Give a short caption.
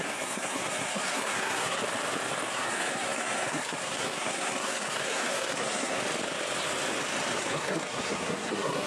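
Motorcycle engines running as the bikes ride along, mixed with a steady rush of wind on the microphone.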